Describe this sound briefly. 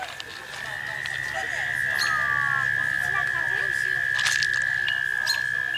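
Frogs calling.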